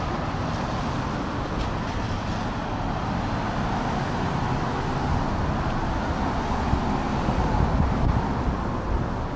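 Street traffic on a rain-wet road, tyres hissing, with wind buffeting the microphone in a steady low rumble.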